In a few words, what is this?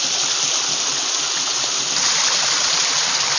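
stream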